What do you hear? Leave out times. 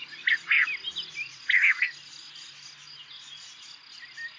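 Steady, high-pitched trilling of crickets or other insects.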